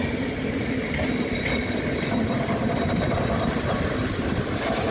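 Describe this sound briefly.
PKP Intercity passenger coaches rolling slowly past.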